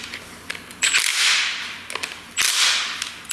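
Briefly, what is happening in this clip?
Ratchet wrench tightening bolts on a differential carrier.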